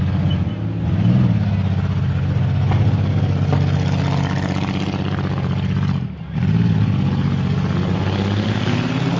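Demolition derby cars' engines running hard and revving, the engine note swelling and falling as the drivers push. It dips briefly about six seconds in and then picks up again. A couple of sharp knocks of cars hitting come through the engine noise.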